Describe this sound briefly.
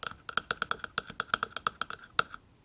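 Miniature wire whisk beating cream in a tiny ceramic bowl: fast, steady clicking of the tines against the bowl.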